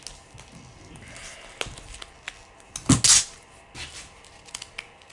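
Packing tape being pulled off a mailed box: scattered quiet rustles and one short, louder rip about three seconds in.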